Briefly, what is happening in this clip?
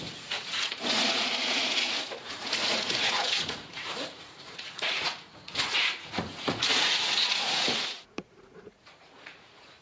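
A heavy cardboard box holding a portable generator is slid and handled, scraping and bumping, with scattered knocks.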